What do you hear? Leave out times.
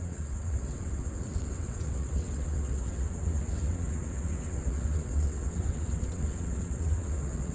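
Night insects trilling in one unbroken, steady high-pitched drone over a low rumble.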